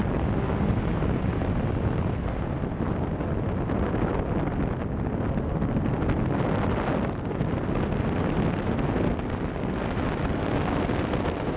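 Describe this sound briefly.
Loud wind rushing and buffeting across the microphone of a sport motorcycle at road speed, with the steady note of the Yamaha R1's inline-four engine underneath.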